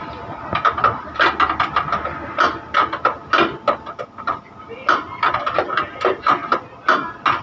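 Hand ratchet wrench clicking in short irregular runs as a bolt on the radiator support is turned, with a few louder metal clinks.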